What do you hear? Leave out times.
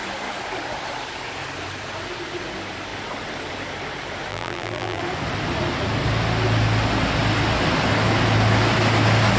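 Floodwater rushing steadily across a flooded road.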